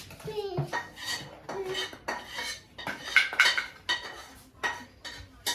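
Irregular clinks and clatters of hard objects, like kitchenware being handled, scattered throughout and loudest about three and a half seconds in.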